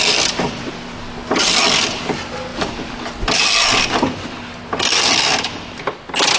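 Hand socket ratchet clicking in four short strokes as it turns a Cessna 401 wing attach bolt, then a louder continuous rasp near the end.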